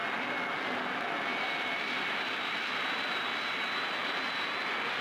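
Jet aircraft taking off: a steady rushing turbojet roar with thin high whines, the highest one creeping slightly up in pitch.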